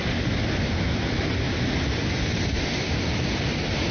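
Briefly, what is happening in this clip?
Rough surf breaking on the beach, churned up by several days of storm, heard as a steady wash of waves.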